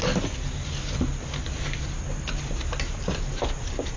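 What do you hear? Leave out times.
Scattered light clicks and taps of a screwdriver and gloved hands working the screws of a 66cc motorized-bike engine's crankcase cover.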